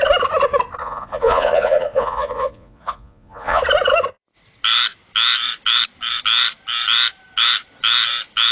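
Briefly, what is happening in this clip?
A string of animal calls.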